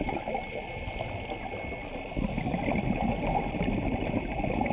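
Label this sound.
scuba bubbles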